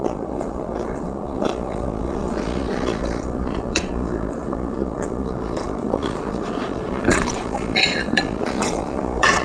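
A man eating: soft chewing and mouth sounds, with a few small clicks and taps of a spoon and dishes over the last few seconds.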